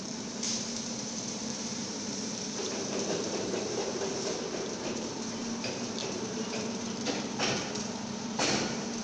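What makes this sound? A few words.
plasma cutter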